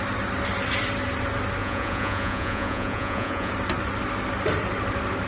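Induction melting furnace running, a steady hum and hiss with a few constant tones in it. A single sharp click comes about three and a half seconds in.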